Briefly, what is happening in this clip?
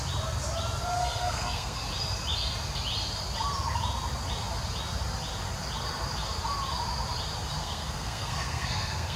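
Outdoor ambience.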